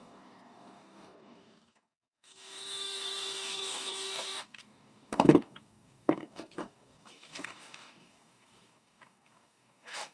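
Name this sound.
cordless drill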